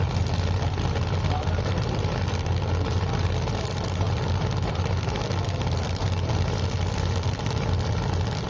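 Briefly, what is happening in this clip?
Two drag-racing cars' engines running loudly on the starting line, with revs rising and falling as they stage.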